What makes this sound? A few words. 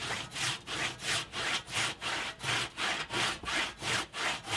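handsaw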